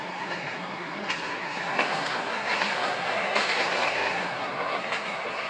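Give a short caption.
Heard from inside a moving passenger train: steady rolling noise with wheels clicking over the rail joints.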